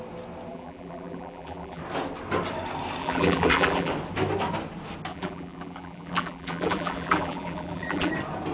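Hydraulic elevator's sliding doors opening, a rattling, clicking run of door-equipment noise lasting several seconds, over a steady low hum. Near the end, a short beep as a car call button is pressed.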